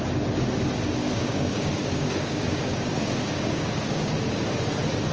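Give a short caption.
Peanut oil press machine running steadily while pressing peanuts, a loud, even mechanical din with a low steady hum.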